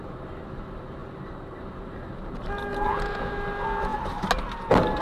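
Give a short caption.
Road and engine noise inside a moving car.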